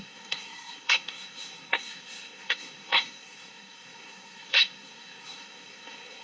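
Chalk tapping and scraping against a blackboard as a numeral and a rupee sign are written: about six sharp, irregularly spaced clicks.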